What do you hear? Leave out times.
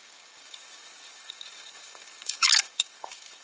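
Small, sharp metallic clicks and brief scraping as button-head machine screws are handled and started by hand into a sheet-metal power supply case.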